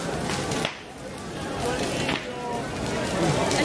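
Large effigy bonfire burning: a steady rush of flames broken by two sharp cracks, about a second in and again past two seconds, with crowd voices in the background.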